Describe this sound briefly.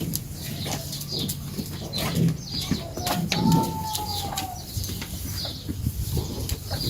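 Goat buck slurping milk from a steel bowl.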